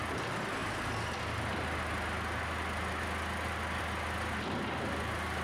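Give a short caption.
McCormick tractor's diesel engine running steadily under load as it works its front loader.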